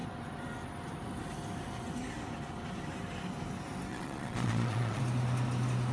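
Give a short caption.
Laser cutting machine running with a steady mechanical hum.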